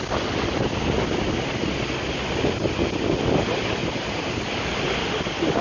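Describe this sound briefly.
Steady rushing of a large waterfall close by, with wind buffeting the phone's microphone.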